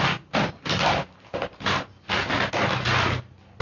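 Plastic snack packets rustling and crinkling as they are pushed aside across a tabletop, in a series of short, irregular bursts.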